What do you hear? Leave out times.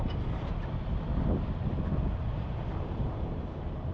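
Heavy diesel truck engine running steadily, with wind buffeting the microphone.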